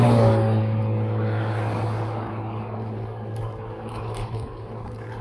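Highway traffic passing close: a light truck's engine hum peaks and drops slightly in pitch as it goes by just after the start, then fades to a steady drone of traffic and tyres while a heavy truck approaches.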